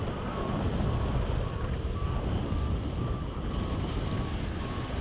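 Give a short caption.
Paragliding variometer beeping in a steady run of short pulses at a high pitch that drifts slightly up and down, the tone of the glider climbing in lift. Under it, steady wind rush on the microphone from the airflow in flight.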